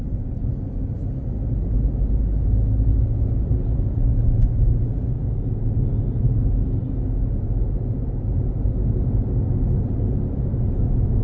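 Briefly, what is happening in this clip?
Steady low road rumble of a car driving at highway speed: tyre and engine noise with no sharp events.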